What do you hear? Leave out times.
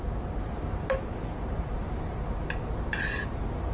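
A metal spoon clinking and scraping against a pot and a plate as cream sauce is spooned out: a handful of sharp clinks.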